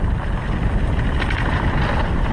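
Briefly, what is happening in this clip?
Mountain bike riding fast down a dirt forest trail: wind buffeting the microphone over the rumble of knobby tyres on the ground, with the bike rattling and clicking over bumps and roots.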